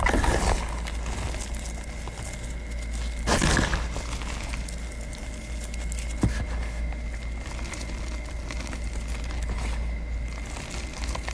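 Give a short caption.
Gym chalk and cornstarch powder being crushed and crumbled by a gloved hand.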